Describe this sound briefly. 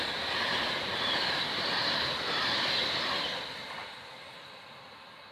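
Class 390 Pendolino electric express train passing at speed without stopping.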